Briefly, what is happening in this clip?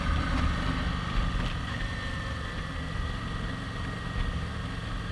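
Kawasaki Vulcan 900 V-twin engine running at road speed, with wind noise on the bike-mounted microphone.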